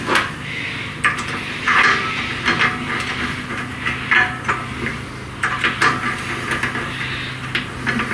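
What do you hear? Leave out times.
Small metallic clicks and clinks of screws and spacers being handled and fitted against the CNC router's gantry side plate and rail blocks, the screws left loose.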